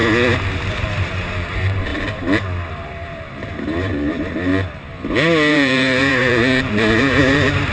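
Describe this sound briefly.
Yamaha YZ250 single-cylinder two-stroke motocross engine revving hard and easing off over and over as the bike is ridden.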